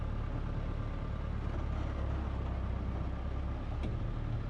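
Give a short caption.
Dongfeng logging truck's diesel engine running under load as the truck, heavily loaded with acacia logs, crawls over a rough rocky track, heard close up. The engine note shifts in pitch a few times.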